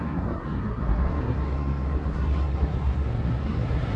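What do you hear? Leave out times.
Heavy road traffic passing close by: diesel trucks, including tank trucks, go by with engine hum and tyre noise, mixed with motorbikes and cars.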